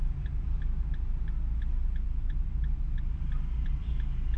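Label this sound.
car engine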